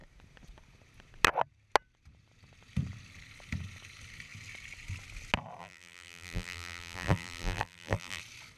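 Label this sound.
water splash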